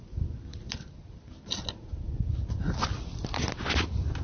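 Handling noise as a gloved hand and coat sleeve take hold of the camera: faint scattered clicks and fabric rustling against the microphone, with a slightly louder knock a little before the end.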